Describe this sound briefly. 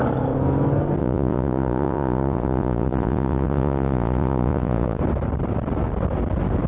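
Yamaha FZ-09's three-cylinder engine running at road speed under heavy wind rush.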